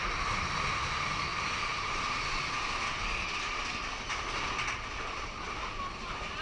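Big Thunder Mountain Railroad mine-train roller coaster running on its track: a steady, loud noise of wheels and track.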